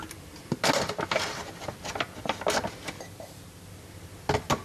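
Kitchen handling sounds: a plastic creamer bottle, a protein-powder scoop and a glass jar being handled, giving scattered clicks and knocks. The loudest knocks come in a quick cluster near the end.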